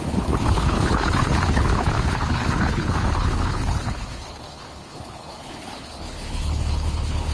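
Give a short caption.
Carrier Comfort central air conditioner condenser running: a steady low hum from the compressor and fan.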